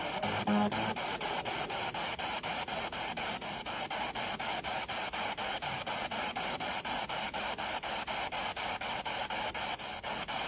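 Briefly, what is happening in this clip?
Spirit box sweeping rapidly through radio stations: a steady, rapidly chopped static hiss, with a few brief snatches of sound breaking through.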